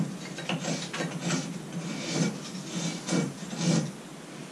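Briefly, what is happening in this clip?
Dry kindling sticks knocking and scraping against each other as they are stacked by hand into a small wood-burning stove to lay a fire, in a string of irregular light clatters.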